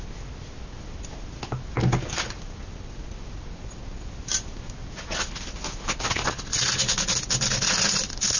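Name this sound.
sandpaper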